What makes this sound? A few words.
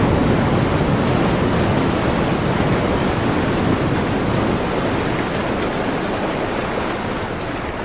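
waves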